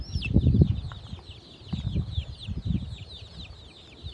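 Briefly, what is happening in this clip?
Baby chicks peeping continuously, many high chirps overlapping.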